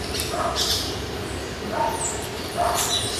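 Birds chirping, with three faint short sounds about a half, two and three seconds in.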